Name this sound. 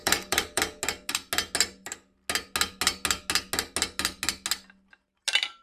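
hand tool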